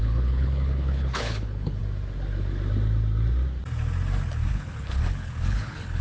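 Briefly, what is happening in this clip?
Off-road 4x4 engine running at low revs, the revs rising and falling as it crawls over rocks, with a couple of sharp knocks.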